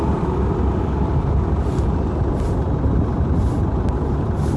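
Truck engine idling, a steady low rumble.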